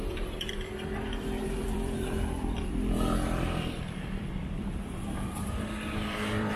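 Street traffic: motor vehicles running and passing close by, a steady engine hum that swells about three seconds in and again near the end.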